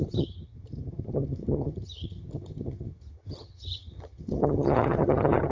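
House sparrow chirping: short high chirps every second or so, over a low uneven rumble, with a louder rushing noise in the last second or so.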